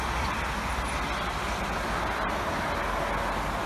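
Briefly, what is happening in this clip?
Steady background noise of road traffic with a heavy, fluctuating low rumble.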